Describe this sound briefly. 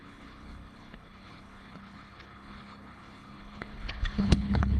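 Jet ski engine running fast.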